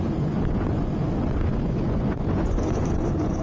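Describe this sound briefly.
Steady, loud wind rumble buffeting the microphone of a camera mounted on a moving road bike, riding in a group on a wet road.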